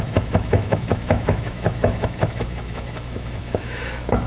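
Knife chopping breakfast sausage on a wooden cutting board: light, quick knocks of the blade on the board, about four a second, thinning out for a moment and picking up faster near the end.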